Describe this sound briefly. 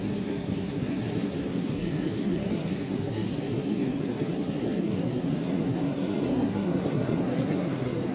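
Ocean surf breaking on the shore as a steady wash of noise, with wind on the microphone.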